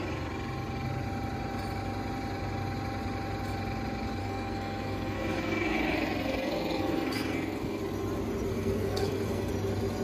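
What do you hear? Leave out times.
Hyd-Mech automatic horizontal bandsaw running with a steady machine hum.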